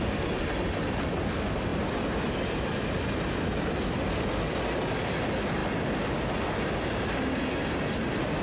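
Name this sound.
freight train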